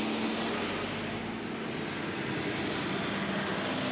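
A John Deere self-propelled forage harvester chopping standing corn, with the tractor and wagon running alongside it. Their engines make a steady, loud drone over a continuous hiss.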